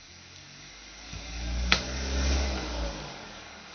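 A motor vehicle's engine passing by, swelling to a peak a little past halfway and then fading away. A single sharp plastic click from the toner cartridge being handled comes about two seconds in.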